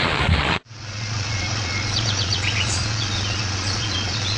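Outdoor ambience of birds chirping in quick short calls over a steady low hum. It comes in about a second in, after a noisy stretch cuts off abruptly.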